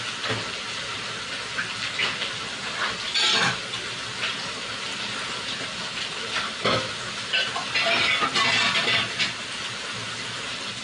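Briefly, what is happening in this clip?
Fish cake and mushroom cake frying in an aluminium wok over a gas flame.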